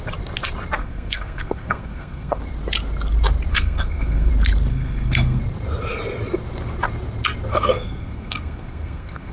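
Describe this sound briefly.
A person chewing and biting food close to the microphone, with scattered small crunches and wet mouth clicks.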